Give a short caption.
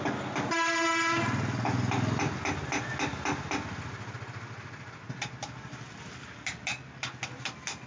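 Repeated knocks of a hammer tapping a cylinder liner down into a tractor engine block.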